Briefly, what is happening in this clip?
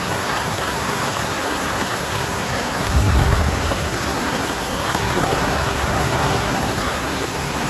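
Heavy rain falling steadily.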